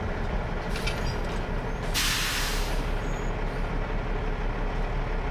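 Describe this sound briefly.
Heavy-duty Peterbilt wrecker's diesel engine running steadily while its boom lifts a load.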